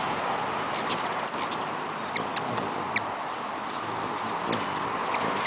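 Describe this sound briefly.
Steady high-pitched insect chorus, like crickets, with a few short high chips from hummingbirds over it.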